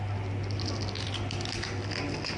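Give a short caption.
Fingers cracking and picking the shell off a cooked balut (fertilised duck egg): sharp shell clicks and small crackles.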